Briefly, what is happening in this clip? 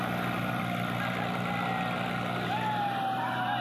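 Two small tractor diesel engines running hard and steady under load as they pull against each other in a tug-of-war, with people's voices shouting over them.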